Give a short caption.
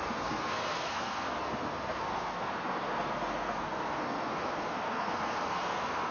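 Race convoy cars and motorbikes passing one after another close by along a street, over a steady din of roadside spectators' voices.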